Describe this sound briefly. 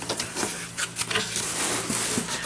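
Hands rubbing and scraping over a cardboard shipping box and prying its lid flap open: an uneven run of short scratches and rustles.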